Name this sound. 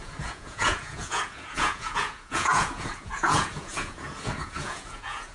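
dog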